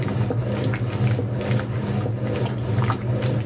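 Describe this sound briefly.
1957 Blackstone 350 automatic washer agitating a load in its stainless tub: a steady low hum from the motor and transmission, with water sloshing and splashing throughout.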